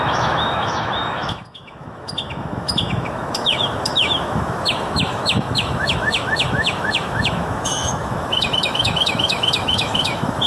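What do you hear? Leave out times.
Songbirds chirping over a steady background rush.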